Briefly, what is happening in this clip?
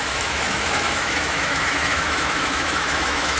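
Model train running on layout track, a steady rumbling clatter of wheels and motor.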